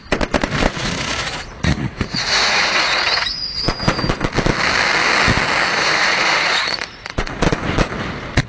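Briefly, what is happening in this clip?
Fireworks display: a dense run of bangs and crackling, with shrill whistles cutting through several times, most of them falling in pitch and one rising.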